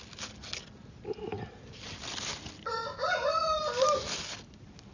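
A rooster crowing once, a wavering call of about a second and a half near the middle, with a few soft rustles before it.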